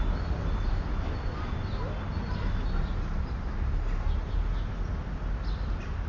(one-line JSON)
{"title": "Hulksbrug, Angstel, Abcoude, Netherlands - A local corner", "date": "2018-07-03 10:05:00", "description": "Recorded with two DPA 4061's as a binaural setup/format. Traffic passing a small bridge.", "latitude": "52.27", "longitude": "4.97", "altitude": "2", "timezone": "Europe/Amsterdam"}